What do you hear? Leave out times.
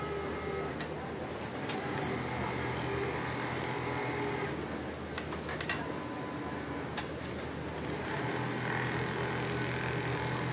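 Large-format programmable pattern sewing machine stitching fabric held in a template.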